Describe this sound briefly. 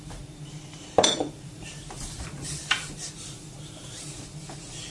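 Glass beer bottle and pint glass clinking and knocking as they are handled on a kitchen worktop.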